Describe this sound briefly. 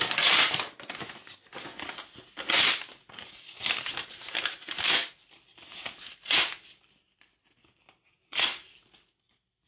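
Paper crinkling and tearing: sheets of newspaper and paper documents being handled and ripped by hand.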